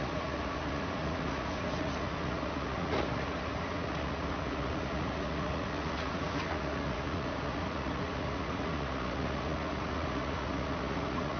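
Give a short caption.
A steady mechanical hum, with a few short sharp clicks.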